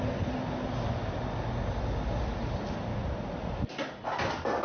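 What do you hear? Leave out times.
Outdoor street ambience: a steady low rumble of traffic and air that stops abruptly.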